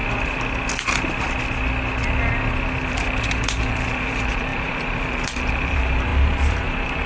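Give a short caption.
Scissors snipping through crisp fried pandan-leaf wrapping.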